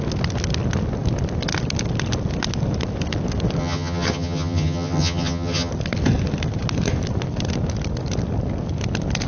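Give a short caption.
Wood fire in a fireplace crackling: irregular sharp pops and snaps over a steady low rumble.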